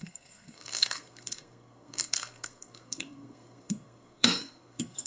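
Metal fork mixing in glass bowls, first stirring dry flour and cornstarch, then beating eggs: scattered soft scrapes and light clicks of the fork against the glass, with one sharper clink about four and a half seconds in.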